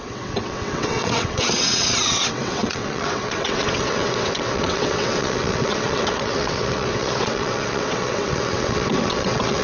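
Cordless drill driving a screw into a pop-in electrical box with one short burst, its motor whine rising and falling about two seconds in. Scattered clicks and knocks of handling follow.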